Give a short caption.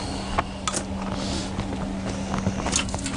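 Clicks, taps and scraping of hand tools working on the metal tubing and fittings at the back of an RV absorption refrigerator.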